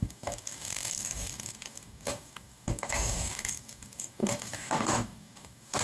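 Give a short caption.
Patterned paper and cardstock being handled and pressed down while being glued onto a card base: irregular paper crinkles, rustles and small taps.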